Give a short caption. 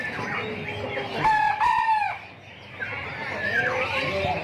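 Caged birds calling.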